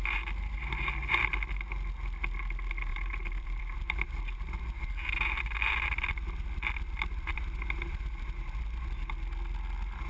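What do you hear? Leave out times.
ATV engine running steadily as the quad rides along a dirt trail, with a low rumble throughout.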